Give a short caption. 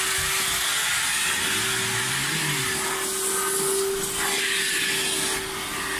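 Portable carpet extractor's vacuum motor running steadily, a constant hum under a rushing air noise, as the cleaning wand is drawn over the carpet.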